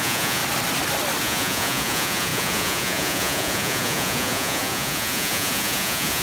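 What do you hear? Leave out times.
Small waterfall pouring down a rock face and splashing over boulders: a steady rush of falling water.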